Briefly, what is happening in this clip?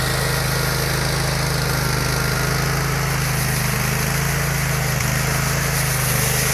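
Husqvarna Rider 17 AWD ride-on's engine running steadily under load, driving a front-mounted rotary sweeper brush that sweeps snow.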